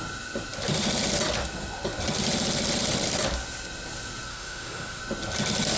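Industrial sewing machine stitching a cotton shirt hem in three short runs, each about a second long, starting and stopping as the fabric is fed by hand. A faint steady high hum comes from the machine between runs.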